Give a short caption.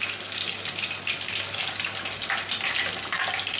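Batter-coated nendran banana pieces deep-frying in hot oil: a steady, dense crackling sizzle, with a few sharper clicks here and there.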